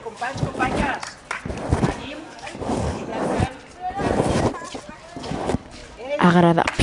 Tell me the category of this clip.
Soundscapes > Urban